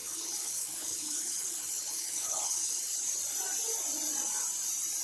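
Soft rustling of a hand stirring dry flour and semolina in a steel bowl, over a steady hiss.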